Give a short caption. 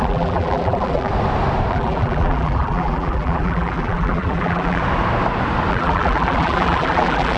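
Steady rumble of airliner jet engines on the ground.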